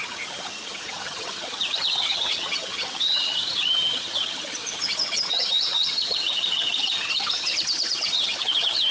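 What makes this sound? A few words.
songbird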